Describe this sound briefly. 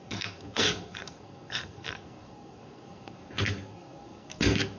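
Long Lego Technic gear train of grey 24-tooth gears driven by an electric Lego motor: the meshing teeth click and knock irregularly, with stretches of rattling whir.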